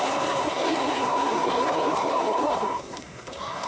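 Small electric winch motor on an RC scale crawler whining steadily as it reels in the line to haul the truck up a rock; the whine cuts off suddenly about three seconds in.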